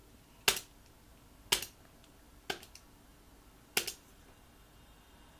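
Four single key presses on a computer keyboard, about a second apart, answering the package installer's prompts to start the install.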